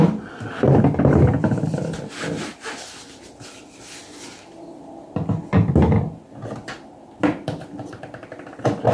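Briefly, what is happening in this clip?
Plastic toiletry bottles being picked up and set back down on a wooden wardrobe shelf: several separate knocks and clunks.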